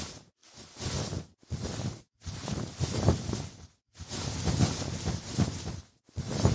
some cloth passes
Half a minute of short to medium cloth passes to use at a low volume on movement of clothing or bedsheets.
clothing, sleeve, cloth, duvet, textile, movement, sheet, fabric, clothes, material